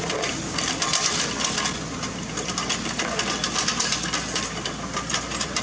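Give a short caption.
Sany SY75C mini excavator's diesel engine running steadily under working load, with the bucket scraping and knocking through wet gravel and mud.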